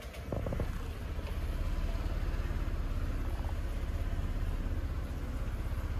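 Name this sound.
scooter engine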